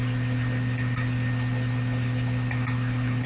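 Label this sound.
computer mouse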